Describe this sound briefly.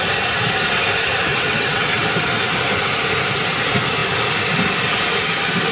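Small steam tank engine hauling a train of coaches past, with a steady hiss of steam. A heavier rumble builds as the coaches roll by.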